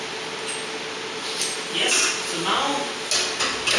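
Metal knocks and clanks from a liquid helium transfer line being handled and pulled out of a cryostat port, twice near the end, over a steady hiss and a low hum.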